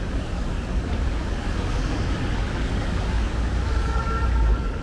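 City street ambience: a steady hum of road traffic with a deep low rumble underneath.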